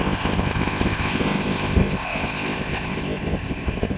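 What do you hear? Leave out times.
Tractor diesel engine running under load while hauling a fully loaded trolley through loose sand.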